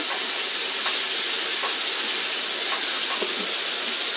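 Bacon and chicken pieces sizzling steadily in a frying pan: an even, continuous high hiss.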